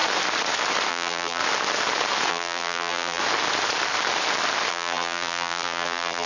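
Heavy rain from the remnants of Tropical Storm Lee, falling as a steady, even hiss.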